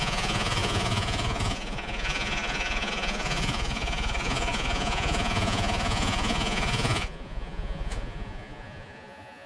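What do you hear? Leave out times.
Woodturning lathe spinning a cast iron tool-rest post mounted on a large wooden disk, with a handheld turning tool taking an interrupted cut on the out-of-round casting: a loud, harsh, chattering racket as the casting knocks the tool away on every turn.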